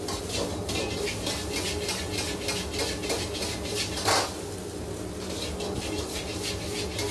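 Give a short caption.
Metal utensil clanking and scraping rapidly against a wok as fried rice with pork is stir-fried over high heat.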